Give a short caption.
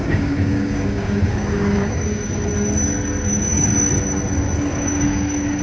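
Loaded coal hopper cars rolling past on the rails, the wheels rumbling steadily with a faint squeal, as the last cars of the train go by.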